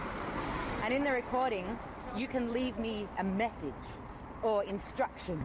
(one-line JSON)
{"title": "walking to the hill...plotting games and experiments", "description": "bow tie goodbye", "latitude": "55.95", "longitude": "-3.18", "altitude": "77", "timezone": "Europe/Berlin"}